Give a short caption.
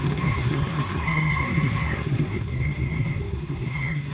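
Zipline trolley pulleys running along the steel cable.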